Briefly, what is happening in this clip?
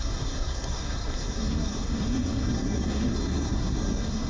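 Steady low rumble of a distant engine.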